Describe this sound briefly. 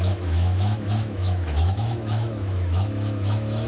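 Modified off-road 4x4's engine revving hard under load as it crawls up a steep rocky bank, the revs rising and falling unevenly, with scattered sharp knocks.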